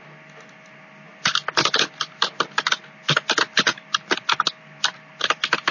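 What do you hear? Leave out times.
Typing on a computer keyboard.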